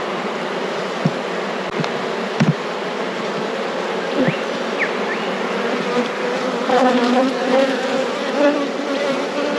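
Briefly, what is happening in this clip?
Honeybee colony humming steadily from an open hive.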